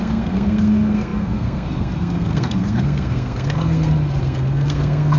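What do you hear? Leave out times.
Motorboat engine idling: a steady low rumble whose pitch wavers and shifts a few times.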